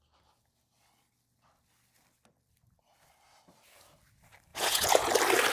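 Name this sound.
wash mitt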